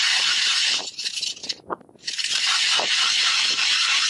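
Hand-cranked ice auger cutting into lake ice: its blades scrape and shave through the ice in a steady rasping hiss, broken by a short pause about two seconds in before the cranking goes on.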